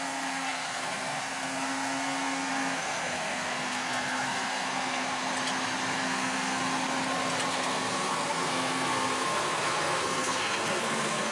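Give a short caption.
Diesel engines of New Holland farm tractors with front push blades working hard while pushing and packing a corn silage pile: a steady engine drone under a wide rush of noise, stepping in pitch now and then.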